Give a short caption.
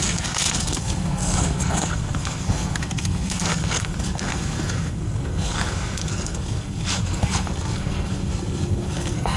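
Irregular knocks, clicks and scrapes of a climber moving up a rock face, over a steady low rumble.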